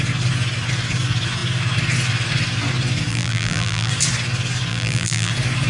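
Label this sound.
motor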